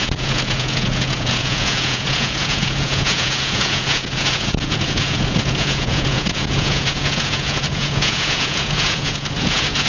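Heavy rain striking a moving car's roof and windshield: a dense, steady hiss of drop impacts heard from inside the cabin, with a low steady hum of the car running underneath.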